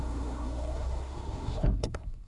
Sound effects > Vehicles
Ford 115 T350 - Window up and down
Ford, FR-AV2, T350